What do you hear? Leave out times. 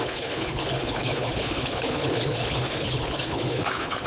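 Kitchen mixer tap running into a sink while a small bowl is rinsed by hand under the stream.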